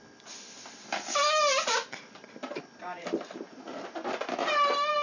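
Gas hissing out of a rubber balloon, then the stretched balloon neck squealing in a high, wavering tone. It squeals twice: briefly about a second in, and again in a longer, steadier squeal near the end.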